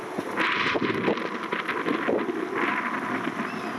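Outdoor wind rushing and buffeting on the camera microphone, a steady noise that swells in gusts about half a second in and again near three seconds.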